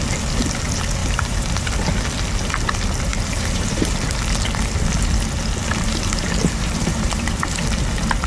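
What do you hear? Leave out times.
Fish pieces frying in hot oil in a steel bowl over a wood fire: a steady sizzle with scattered small pops.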